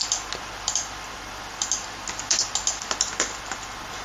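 Computer keyboard typing: faint, irregular keystrokes in short clusters, with two sharper clicks in the second half.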